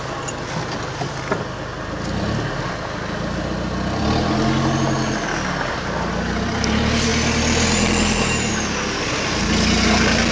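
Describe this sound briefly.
Off-road pickup's engine heard from inside the cab while crawling along a rutted mud track, the revs rising and falling again and again, with a few sharp knocks and rattles from the body.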